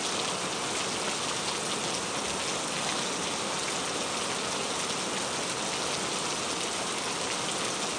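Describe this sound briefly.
Heavy rain falling steadily, a dense even patter with a few sharper drop hits now and then.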